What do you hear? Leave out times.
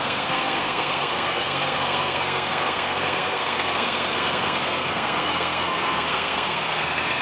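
Diesel engine of an ACE 12XW hydra crane running steadily under load while it lifts a tipped truck trailer, its pitch shifting in steps, with a faint high steady whine on top.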